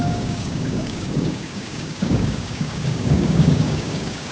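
Wind buffeting a phone's microphone: an uneven low rumble that swells and falls, with no clear tone in it.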